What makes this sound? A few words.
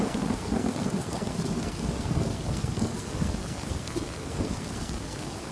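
wind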